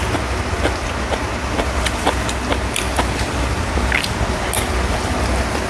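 Someone eating fried rice: chewing, with a few sharp clinks of a metal spoon against a ceramic bowl.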